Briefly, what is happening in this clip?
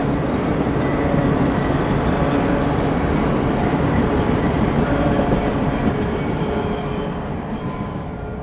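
Freight train of autorack cars rolling past on the rails.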